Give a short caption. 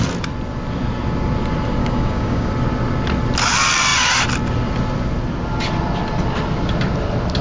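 Cordless DeWalt drill/driver driving wood screws through pre-drilled, countersunk holes in a board into particle board.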